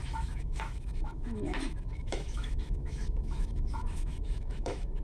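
Kitchen knife chopping fresh mushrooms on a plastic cutting board: a run of quick, irregular knife taps against the board, over a steady low background hum.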